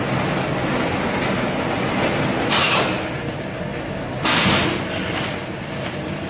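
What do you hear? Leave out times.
Powder weighing and bagging machine running with a steady hum.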